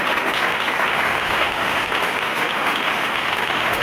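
Audience applauding: dense, steady clapping from a seated crowd, at the close of a dance performance.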